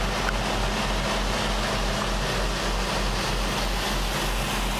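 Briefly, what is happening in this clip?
John Deere 772D motor grader's diesel engine running close by as it works gravel with its blade, a steady low rumble with a held hum.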